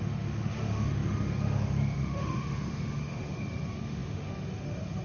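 Steady low rumble of distant engine noise, with no clear start or stop.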